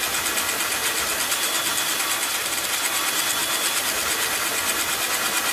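Industrial sewing machine stitching at a steady rapid rhythm, about six stitches a second, fading out near the end.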